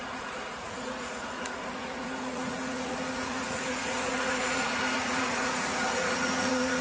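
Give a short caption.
2TE25KM two-section diesel locomotive running as it hauls a freight train past, its engine hum and rumble growing steadily louder as it draws level.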